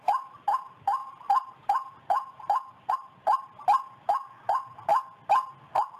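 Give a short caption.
White-breasted waterhen calling.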